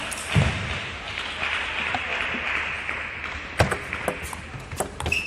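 Table tennis rally: the celluloid ball clicks sharply off bats and table several times in the second half, with low thuds of players' feet on the court floor and a brief shoe squeak near the end.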